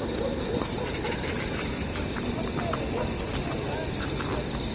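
A steady chorus of insects shrilling in two high, even bands, with faint soft calls underneath. The high bands shift slightly about four and a half seconds in.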